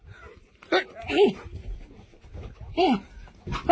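German Wirehaired Pointer giving short barks and yelps, about five of them, each rising then falling in pitch, while tugging at a person's trousers in play.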